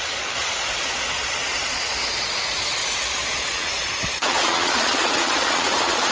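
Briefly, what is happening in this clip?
A small waterfall splashing down a rock ledge into a shallow stream, a steady rush of water.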